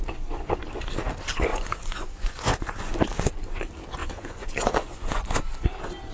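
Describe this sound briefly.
A person biting and chewing youtiao soaked in soy milk, with many short clicks and smacks of eating throughout.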